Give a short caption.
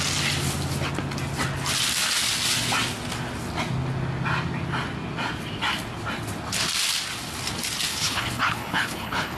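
A bull terrier's voice while it leaps at a palm tree and hangs from its fronds, with bursts of rustling from the dry fronds.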